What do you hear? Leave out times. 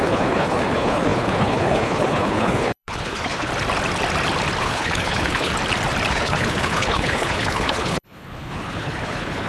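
Steady rush of water from Havasu Creek's waterfalls and cascades, an even hiss with no distinct tones.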